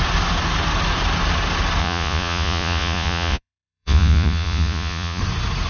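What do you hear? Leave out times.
Tractor diesel engines idling in a steady low run.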